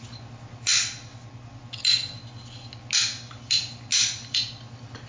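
Hinged metal lid of a chrome Zippo-style butane lighter being flipped open and snapped shut, about six sharp metallic clicks spread over a few seconds.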